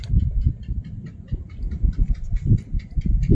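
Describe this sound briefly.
Outdoor handheld recording.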